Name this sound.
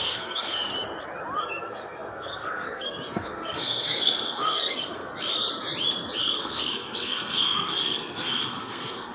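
bird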